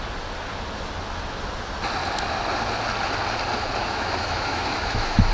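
Steady outdoor background noise, a hiss with a low rumble under it, which gets brighter about two seconds in; a short knock near the end.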